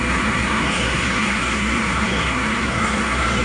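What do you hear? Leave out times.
Steady hum and whine of a stopped electric train's onboard equipment, heard inside the passenger car: several fixed tones that do not change over a constant background noise, the train standing while it waits to depart.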